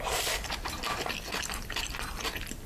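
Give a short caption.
Close-miked eating sounds: chewing and small mouth clicks as a woman eats doenjang jjigae (soybean paste stew) with rice.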